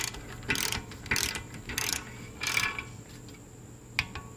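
Ratchet torque wrench clicking in about five short runs, roughly two-thirds of a second apart, as it is swung back and forth to run down a cylinder-head bolt on a Briggs & Stratton flathead engine. This is the first pass of the tightening pattern, to 82 inch-pounds. Two sharp clicks follow near the end.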